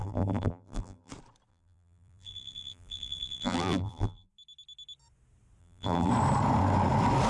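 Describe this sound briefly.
FPV quadcopter motors whining, their pitch rising and falling with the throttle.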